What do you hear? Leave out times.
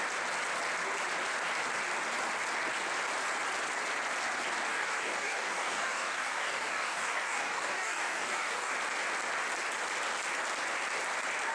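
Audience applauding with dense, steady clapping, an ovation at the close of a choral performance, with choir members on stage joining in.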